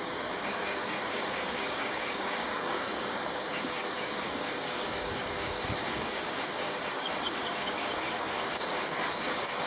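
A cricket chirping faintly with a steady, evenly pulsed high trill. Near the end comes a run of short, sharp high chirps, louder than the trill.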